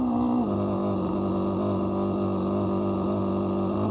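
Motorcycle engine running close to the microphone at a steady low speed. Its note drops in the first half-second, then holds level.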